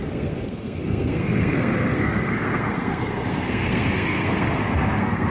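Surf breaking and washing up a sandy shore: a steady rushing of waves that eases about half a second in and swells again near the end.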